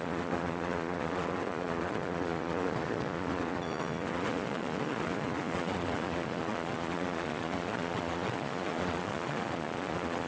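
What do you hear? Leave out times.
Steady rush of water and wind buffeting the microphone aboard a moving motorboat, with a faint engine drone underneath.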